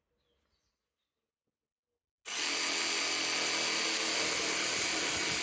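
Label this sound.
jigsaw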